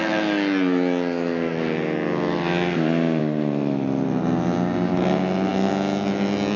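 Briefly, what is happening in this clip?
Honda Astrea four-stroke racing motorcycles revving hard through a bend, the engine pitch rising and falling repeatedly as the bikes pass and shift, with more than one engine heard at once.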